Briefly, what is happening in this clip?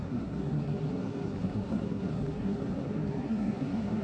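John Deere 445 garden tractor's engine running steadily with the mower deck engaged, cutting wet, tall grass. Its note wavers a little now and then under the changing load.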